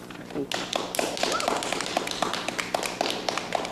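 A few people clapping in scattered, uneven claps, several a second, starting just under a second in.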